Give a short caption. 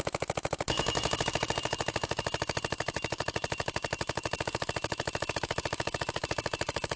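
Tippmann 98 paintball marker fitted with a Response Trigger kit firing long strings of rapid shots, a near-automatic rate that the gas-returned trigger allows. There are two strings.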